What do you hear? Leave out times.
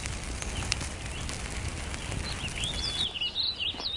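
Small birds chirping in two short spells of quick, rising and falling high notes, over a steady low outdoor background noise.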